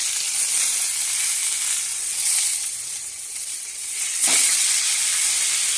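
Fish pieces frying in oil in an iron kadai, a loud, steady sizzle. About four seconds in, the spatula knocks or scrapes once against the pan while turning a piece.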